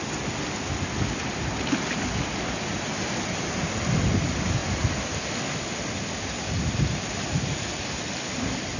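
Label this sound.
ocean waves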